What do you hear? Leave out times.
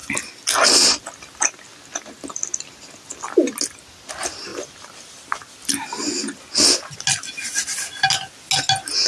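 Close-miked chewing of a mouthful of vegetable gyoza dumpling: irregular wet mouth smacks and small clicks.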